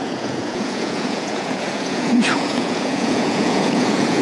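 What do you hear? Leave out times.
Sea surf washing steadily against the rocks below, with a light wind.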